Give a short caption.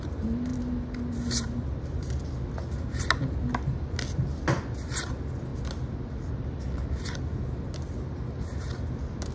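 Pokémon trading cards and booster packs being handled by hand. Cards slide and flick against each other in a series of short, irregular scrapes.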